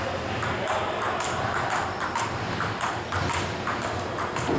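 Table tennis rally: the ping-pong ball clicking off the paddles and bouncing on the table in quick alternation, a few sharp ticks a second.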